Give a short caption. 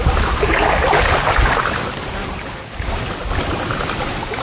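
Small lake waves washing onto the shore.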